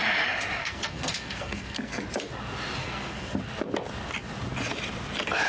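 Scattered light clicks and knocks of vinyl J-channel trim being pushed up and fitted against a porch ceiling, mixed with quiet talk.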